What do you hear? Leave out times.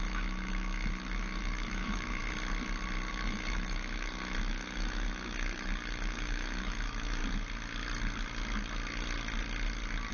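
Modified garden tractor engine running hard under load as it pulls a weight-transfer sled down the track, holding a steady pitch.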